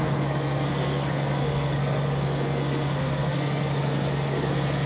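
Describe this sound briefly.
N-DMF13HZI diesel engine of a KiHa 40 railcar, heard from inside the car, running with a steady, unchanging drone while the train travels.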